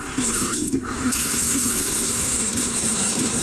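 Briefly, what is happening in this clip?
Bathroom sink tap running into the basin.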